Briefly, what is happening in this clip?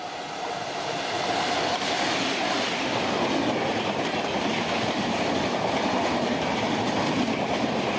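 Amritsar Mail express train running through a station at speed.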